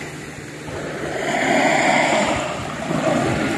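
Small sea waves lapping and washing up onto a sandy beach. One wash swells about a second in and recedes, and a smaller one follows near the end.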